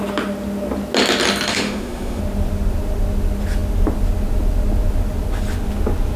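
Felt-tip marker drawing on paper: a scratchy rush of strokes about half a second in, then a few light ticks, over a steady low hum.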